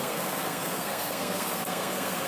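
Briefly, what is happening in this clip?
Steady, even background hiss with a faint low hum that does not change.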